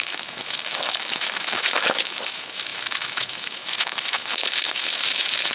Lithuania, ants in sands
small sandy anthill and little workers in it (recorded with contact microphones)
5 August 2011, ~19:00